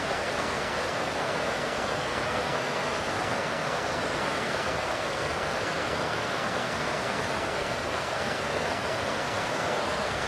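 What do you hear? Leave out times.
Heavy rain falling as a steady, unbroken hiss that does not rise or fall.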